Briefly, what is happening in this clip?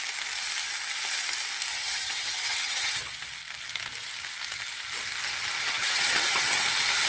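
Cabbage leaves and water spinach sizzling in a frying pan with a chili and shrimp-paste base, stir-fried with a metal spatula.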